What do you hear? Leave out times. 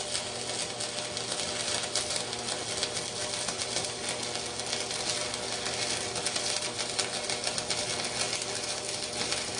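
Wire-feed welder's arc crackling steadily as it lays a weld on steel.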